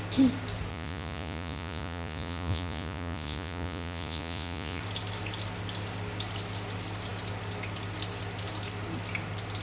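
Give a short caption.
Hot oil sizzling and crackling steadily as breaded macaroni chicken balls deep-fry in a pan, over a steady low hum.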